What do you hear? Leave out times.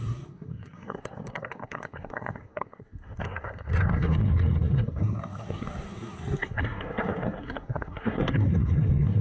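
Scuba diver breathing through a regulator underwater.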